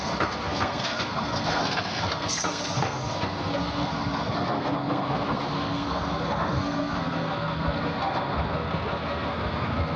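Diesel engine of an XCMG ZL50GN wheel loader running steadily, with a short hiss about two and a half seconds in.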